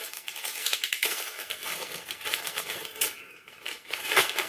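A small plastic packet crinkling and rustling with irregular crackles as it is opened and handled by hand.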